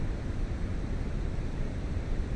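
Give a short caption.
Steady low rumbling noise.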